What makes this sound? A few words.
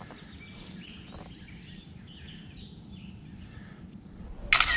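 ambience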